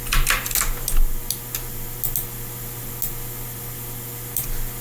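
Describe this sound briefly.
Computer keyboard keys tapping.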